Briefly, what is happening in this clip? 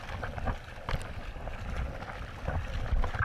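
Seawater splashing, sloshing and gurgling around a GoPro camera held at the surface of choppy sea, the lens dipping in and out of the water. Several loud rushes of water come and go.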